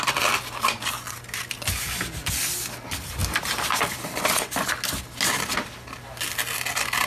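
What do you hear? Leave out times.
Scissors cutting through folded sheets of regular 8.5 by 11 paper: a long run of short snips mixed with the rustle of the paper being handled and turned.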